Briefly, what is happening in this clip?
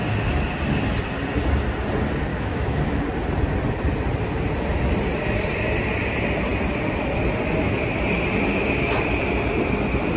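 Metro-North M8 electric multiple unit pulling out of the station and gathering speed past the platform: a steady rumble of wheels on rail, with a high whine held through most of the passage.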